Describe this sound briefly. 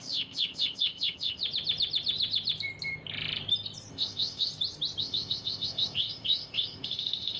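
Domestic canary singing: long runs of fast rolling trills of rapidly repeated notes.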